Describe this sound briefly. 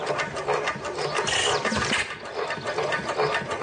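5-1/2 hp Manitoba stationary engine running hit-and-miss.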